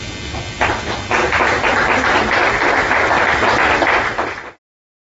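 Audience applauding. It starts about a second in, builds, and cuts off abruptly near the end.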